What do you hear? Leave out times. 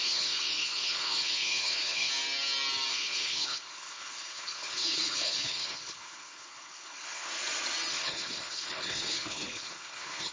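Handheld electric angle grinder running at full speed and grinding into a metal pipe, a steady motor whine under a loud high hiss of the disc on metal.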